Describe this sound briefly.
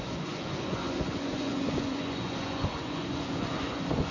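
Convoy of snowplow trucks and towed runway sweepers driving through deep standing water: truck engines running with a steady hum, over the rush of water thrown up by the blades and wheels.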